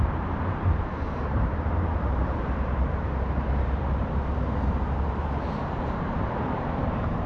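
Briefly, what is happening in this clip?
Steady road traffic noise from passing cars, with a low rumble underneath.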